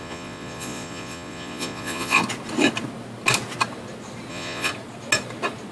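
Small sharp clicks and taps of a plastic LED controller box and a wire lead being handled as the lead is pushed into the controller's screw terminal. The ticks come irregularly, the loudest about three and a half seconds in.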